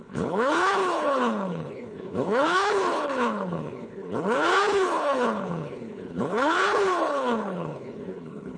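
Honda CB400 Super Four's inline-four engine, heard through an aftermarket megaphone muffler with its baffle removed, revved four times from idle, each rev rising and falling back, about two seconds apart, idling loudly between.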